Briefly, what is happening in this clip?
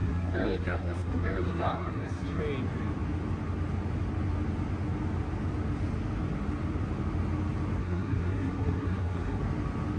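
Interior running noise of a moving Kinkisharyo P3010 light rail car: a steady low rumble of wheels on rail.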